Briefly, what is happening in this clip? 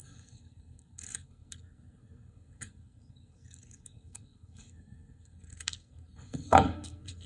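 Scissors snipping through small pieces of folded paper.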